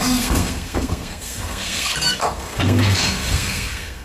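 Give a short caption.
Small hydraulic elevator's doors being shut as the car is boarded.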